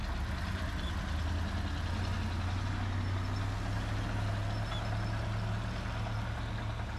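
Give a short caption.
Heavy diesel engine of earthmoving machinery running steadily under load.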